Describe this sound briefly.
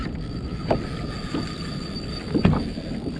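Okuma Ceymar spinning reel's drag giving line to a hooked fish, a thin steady whine, with four dull knocks spaced through it.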